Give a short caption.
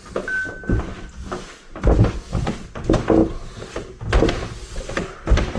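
Footsteps going down a flight of indoor stairs.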